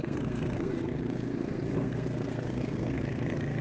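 Yamaha Vega underbone motorcycle's small four-stroke engine running steadily under way, heard from the rider's seat, with road and wind noise from riding a rough, potholed dirt road.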